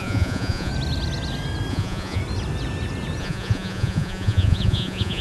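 Electric motor and propeller of an FMS 1500mm Cessna 182 foam RC plane whining in flight, one steady tone that dips slightly, then slowly rises in pitch and levels off. Birds chirp rapidly in the background.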